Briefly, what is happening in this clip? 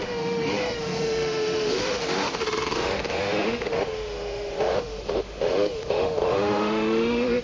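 Off-road motorcycle engine revving hard under load, its note rising and falling with the throttle and dipping briefly several times.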